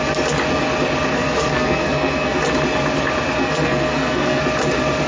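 A small motor runs steadily with a constant hum, and a light click comes about once a second.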